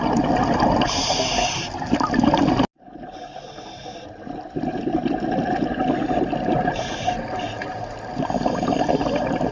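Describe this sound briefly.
Underwater sound of a scuba diver breathing through a regulator: long rushes of exhaled bubbles gurgling.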